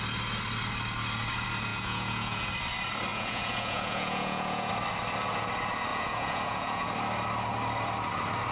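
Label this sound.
angle grinder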